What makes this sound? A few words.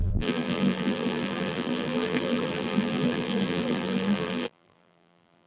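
lake water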